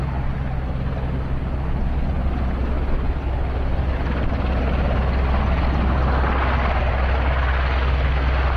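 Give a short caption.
AgustaWestland AW101 Merlin helicopter's three turbine engines and rotors running loud and steady as it hovers low.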